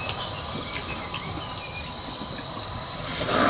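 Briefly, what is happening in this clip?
Steady high trilling chorus of insects. A few sharp knocks cut through it.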